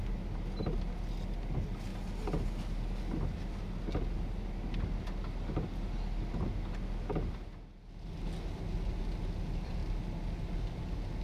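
A vehicle's engine running steadily with a low hum, with wind noise on the microphone; the sound drops away briefly about seven and a half seconds in.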